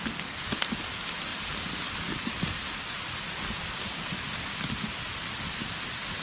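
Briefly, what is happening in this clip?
Steady hiss of rain falling through woodland.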